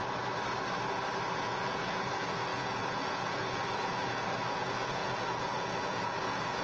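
Two gas torches burning at full flame into a crucible, a loud steady hiss, melting about 3 oz of silver for casting.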